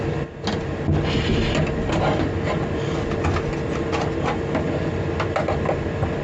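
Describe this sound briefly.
Scattered light clicks and knocks of hands handling ribbon cables and the metal drive cage inside an open desktop computer case, over a steady hum.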